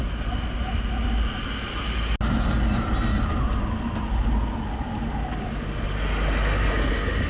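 Motorcycle running along the road, recorded from the bike itself. There is a brief dropout about two seconds in. After that the engine note falls steadily as the bike slows down.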